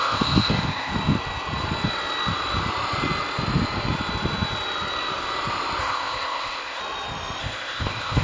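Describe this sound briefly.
Corded electric rotary polisher running with a steady high motor whine that wavers slightly in pitch as the foam pad works the boat's fibreglass hull, buffing the paint.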